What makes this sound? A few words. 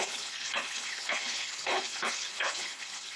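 frying food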